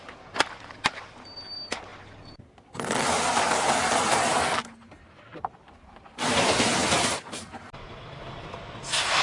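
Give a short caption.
A car tyre rolling over small plastic objects on asphalt and crushing them.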